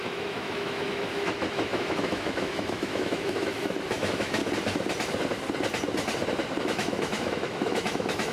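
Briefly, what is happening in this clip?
EF81 electric locomotive hauling a rake of E26 series sleeper coaches past.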